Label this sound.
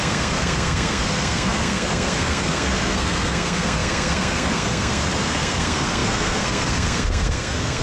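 waterfall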